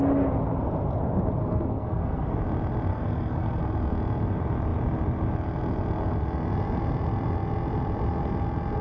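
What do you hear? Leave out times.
Cabin sound of a Ford FPV GT-F Falcon's supercharged 5.0-litre V8 held flat out at about 295 km/h, a steady engine note under heavy wind and road roar.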